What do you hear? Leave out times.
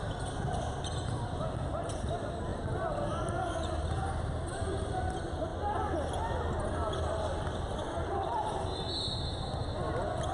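A basketball being dribbled on a hardwood court during a game, with the overlapping chatter and calls of spectators and players echoing in a large gym.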